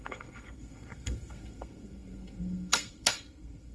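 A few faint ticks, then two loud, sharp clicks about a third of a second apart, three seconds in.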